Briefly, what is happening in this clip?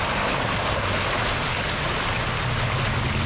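Shallow creek water rushing and splashing steadily as a Toyota FJ Cruiser wades up the streambed past the camera, its engine running low underneath the water noise.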